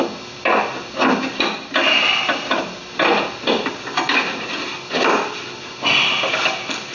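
Irregular metal clanks, clicks and scraping from a Honda mower's rear axle shaft and bracket being worked on by hand with a tool.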